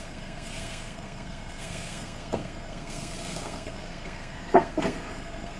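A stiff bundle broom sweeping dry leaves on concrete into a dustpan, in short swishing strokes. Then a few sharp knocks and clacks of the broom and dustpan, the loudest about four and a half seconds in and several smaller ones near the end.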